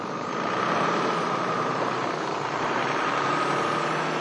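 Toyota Land Cruiser 100's diesel engine running on biofuel as the SUV drives past and pulls away, getting louder over the first second and then holding steady.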